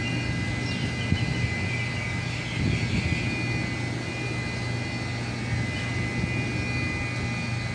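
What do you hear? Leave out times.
Steady mechanical drone of running machinery, with irregular low rumbles from wind buffeting the microphone.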